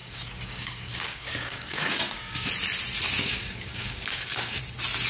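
Bubble-wrap packaging crinkling and rustling as it is slit with a utility knife and pulled open by hand, in irregular crackles that are loudest about one and a half seconds in.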